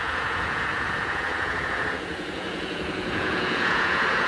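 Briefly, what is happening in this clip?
AEC Regent III RT double-decker bus with its diesel engine running as it approaches and drives past.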